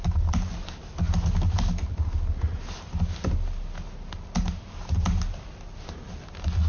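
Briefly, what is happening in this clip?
Typing on a computer keyboard: runs of quick key clicks with short pauses between them.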